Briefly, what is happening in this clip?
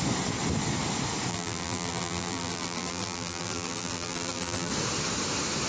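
Wide waterfall in full flood, muddy water pouring over a rock ledge in a dense, steady rush.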